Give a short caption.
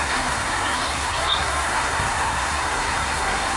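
Open-country ambience.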